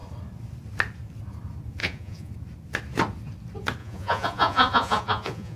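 Toe joints cracking during a chiropractic toe manipulation: about five sharp pops, roughly a second apart. A short voice sound comes in about four seconds in.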